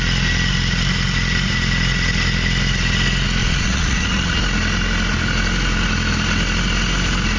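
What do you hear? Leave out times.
BMW S1000RR's inline-four engine idling steadily through an Akrapovic exhaust, with no revving.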